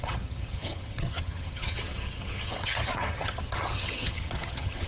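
Pages of a picture book being turned and handled: soft paper rustling with a few light clicks and knocks scattered through.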